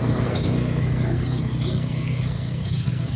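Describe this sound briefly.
A bird calling over and over.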